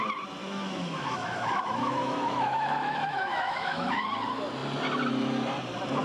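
Honda CR-X gymkhana car driven hard around pylons: the engine revs, its pitch stepping up and down, while the tyres squeal through a tight turn for a few seconds starting about a second in. The engine climbs in pitch again near the end.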